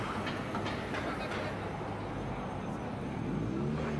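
City street traffic: a car drives past, and near the end a car engine rises in pitch and falls again as it revs.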